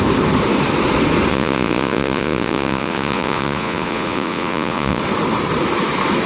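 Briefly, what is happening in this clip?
Sea waves washing in and drawing back, the rush swelling louder and easing off, with wind buffeting the microphone.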